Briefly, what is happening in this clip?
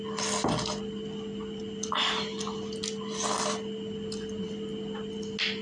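Crisp fuchka (pani puri) shells cracking and crunching as they are broken open, filled and bitten.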